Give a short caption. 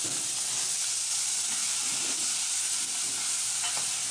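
Onion, garlic and hot pepper sizzling in oil in a metal pot.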